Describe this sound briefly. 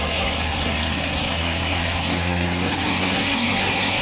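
Honda CB750 chopper's inline-four engine running under way on a winding climb. The revs rise and fall through the bends, and the pitch breaks and resets a few times, as at gear changes. A steady rush of wind noise runs under it.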